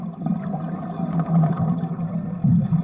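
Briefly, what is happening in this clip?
Scuba diver breathing through a regulator, heard underwater.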